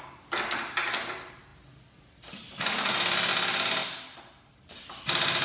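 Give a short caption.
Kurt automatic power drawbar on a Clausing Kondia FV-300 CNC mill hammering in rapid impacts as it works the tool holder in the NMTB 40 spindle. A few short bursts come first.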